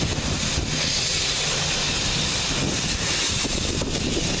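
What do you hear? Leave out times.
Andrew Barclay saddle-tank steam locomotive NCB No. 10 working a train past at low speed.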